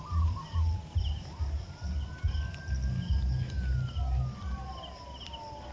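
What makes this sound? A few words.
footsteps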